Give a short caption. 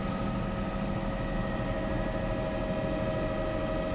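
Helicopter in flight heard from inside the cabin.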